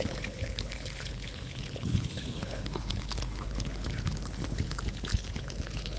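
Two gel-bead-filled stress balls squeezed by hand close to the microphones: a dense, irregular run of soft crackles and squishes.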